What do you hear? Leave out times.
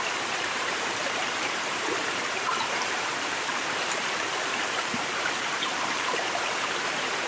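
Small mountain creek cascading over mossy rocks in little falls: a steady rush of flowing water, with now and then a brief splash or drip standing out.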